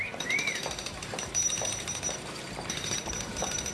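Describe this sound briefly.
Busy street ambience: a steady, rapid mechanical rattle like a pneumatic drill runs under the chatter of a market crowd.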